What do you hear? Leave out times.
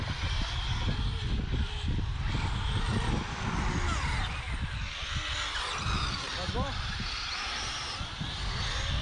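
Radio-controlled cars driving round an asphalt course, their motors whining and swooping up and down in pitch as they speed up and slow down, over a steady low rumble.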